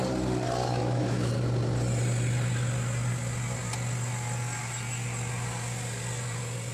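Low, steady hum of an idling vehicle engine.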